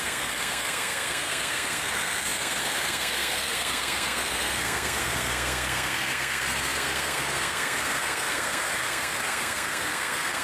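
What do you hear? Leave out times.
River Calder in flood, fast brown water rushing and churning into white water.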